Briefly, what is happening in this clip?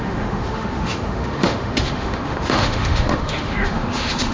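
Tennis balls struck by rackets and bouncing on a hard court during a doubles point.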